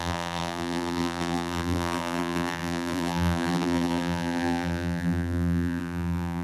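Off-road 4x4's engine revving as it drives across soft sand dunes, its pitch shifting up and down in steps. It is loudest about three to four seconds in and fades near the end.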